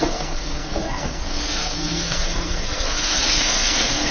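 A few light spoon taps on the pan in the first second or so, then a steady hiss of appam batter cooking in a hot non-stick pan, loudest near the end.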